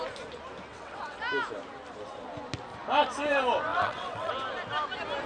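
Boys calling out to each other during a youth football match, short distant shouts, with a single sharp thud of a ball being struck about two and a half seconds in.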